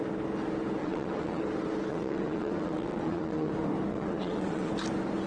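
Steady low drone of a passing container ship's engine, a constant hum with several held tones. A few short, faint ticks come in near the end.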